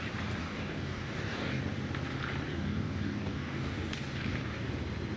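Ford Bronco driving on an off-road trail: a steady low engine hum under a haze of wind noise, with a few light ticks and knocks.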